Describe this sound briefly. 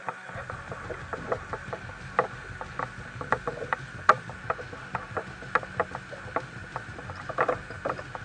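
A fishing reel being cranked while a hooked chub mackerel is reeled in, with irregular light clicks, over water lapping against the kayak hull.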